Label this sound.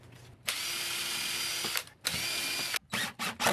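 power tools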